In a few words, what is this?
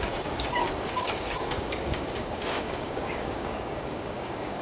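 dog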